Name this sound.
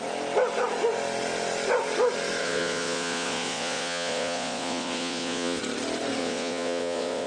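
motorized bicycle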